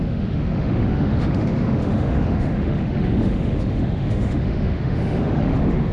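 Steady low wind rumble buffeting the microphone, with a few faint ticks above it.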